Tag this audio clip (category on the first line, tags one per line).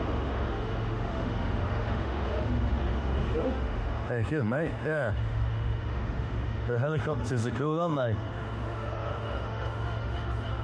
Sound effects > Vehicles
flying
helicopter
engine
propeller
chopper
overhead